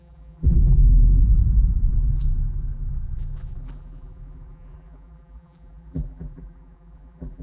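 A sudden deep rumbling boom about half a second in, fading away over about three seconds, followed by a few faint taps.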